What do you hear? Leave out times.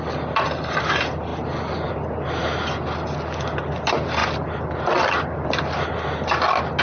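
A steel pry bar jabbing and scraping packed mud off a steel skid.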